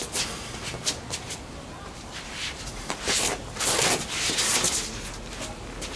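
Shoes scuffing and sliding on stone patio paving, with the swish of clothing and swings, as a short bat is worked through a footwork drill. First a run of short, quick scuffs, then longer, louder sliding rasps between about two and a half and four and a half seconds in as he drops low and pivots.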